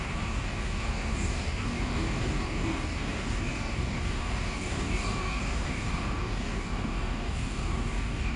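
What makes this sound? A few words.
truck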